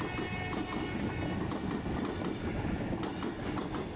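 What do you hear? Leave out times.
Pakistan Railways express passenger coaches rolling past at speed, wheels clattering steadily over the rail joints.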